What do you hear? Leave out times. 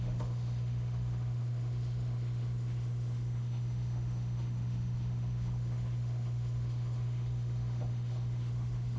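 A steady low electrical hum.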